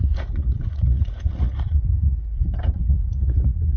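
Low rumble of wind on the microphone, with several sharp clicks and knocks from a backpack's straps and plastic buckles being handled as the pack is taken off and set down.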